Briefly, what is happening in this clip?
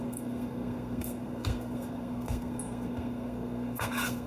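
A kitchen knife cutting soft bread dough, its blade knocking on a wooden cutting board in about ten irregular sharp taps. A steady low hum runs underneath.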